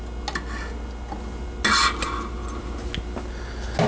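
Spatula scraping and metal clinking against a stainless steel mixer bowl and the flat beater of a KitchenAid stand mixer as the beater is taken off, with a louder clatter about two seconds in and a sharp click near the end.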